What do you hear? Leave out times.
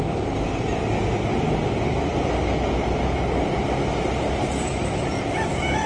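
Rooster crowing.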